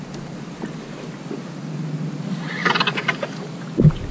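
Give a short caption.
Water lapping around a plastic sit-on kayak while a fishing reel is worked.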